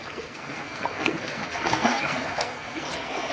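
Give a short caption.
Pool water splashing and churning as several animals swim fast through it.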